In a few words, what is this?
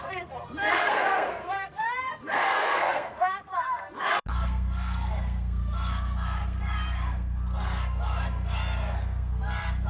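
crowd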